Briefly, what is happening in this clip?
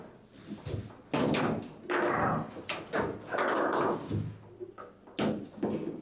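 Table football in play: irregular sharp knocks and clacks as the ball is struck by the plastic figures and the rods are worked, about a dozen hits of varying loudness.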